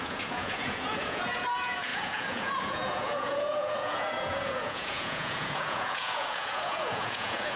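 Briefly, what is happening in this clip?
Ice hockey game heard from the stands of an indoor rink: skates scraping the ice, sticks and puck clacking and thuds against the boards, under the shouts and chatter of players and spectators.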